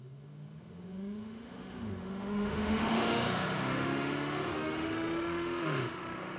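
Dodge Charger with its mid mufflers deleted, accelerating past: the exhaust note climbs, drops at a gear change about one and a half seconds in, is loudest as the car goes by, then drops again at another upshift near the end and fades as it drives away.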